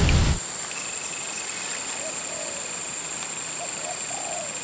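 Steady high-pitched insect drone with a thinner continuous whine beneath it and a few faint short calls. A low rumble of handling noise cuts off about half a second in.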